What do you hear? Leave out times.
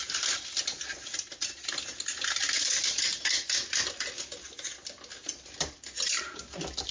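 Plastic cord zipper being zipped closed around a bundle of cables.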